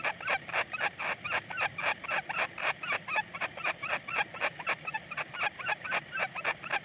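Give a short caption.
Kingfisher nestlings in their burrow calling nonstop.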